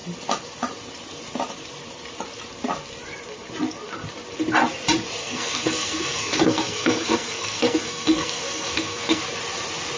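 Onions and ginger-garlic paste sizzling in hot oil and ghee in an aluminium pressure cooker, with a slotted metal spatula scraping and knocking against the pot as it stirs. The sizzle grows louder about four and a half seconds in.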